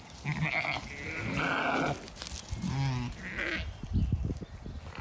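Zwartbles sheep bleating several times in short, separate calls, some wavering in pitch.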